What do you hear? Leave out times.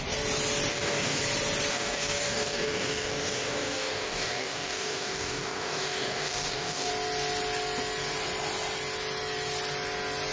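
Water spraying and splashing on a car's wet body and the floor during a car wash, over a steady motor hum.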